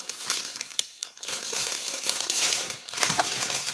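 Plastic packaging crinkling and rustling as items are unwrapped and handled, in uneven spurts with a few sharp clicks.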